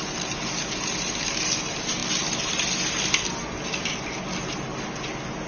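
Water at a rolling boil in a steel saucepan, bubbling steadily as dry millet noodles are dropped in, with a few light clicks of the noodle sticks against the pan.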